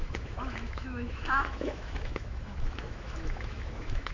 Novigrad, Croatia - and again, and so on, at dawn ...
the same circular path with bicycle, this year prolonged all the way to the fisherman boats harbour ... seagulls, waves, swimmers at dawn